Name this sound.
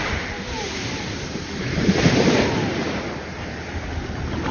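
waves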